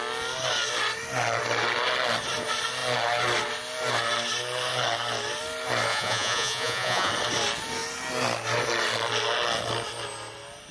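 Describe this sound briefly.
OXY 4 electric RC helicopter flying.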